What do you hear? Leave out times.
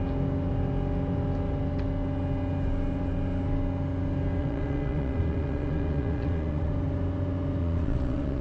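Diesel engine of a John Deere compact track loader running at a steady, constant speed as the machine drives, with a few faint clicks.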